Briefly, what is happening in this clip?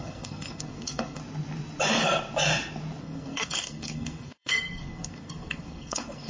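Spoon stirring chocolate chips into a thick chocolate cream in a glass bowl: soft, faint scraping with light clicks of the spoon against the glass.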